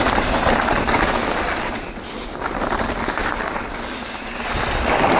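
Mountain bike rolling over a dirt and rock trail: tyres crunching and scattered clicks and rattles, easing off in the middle and picking up again about four and a half seconds in.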